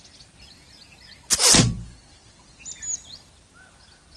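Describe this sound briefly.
Small birds chirping faintly throughout.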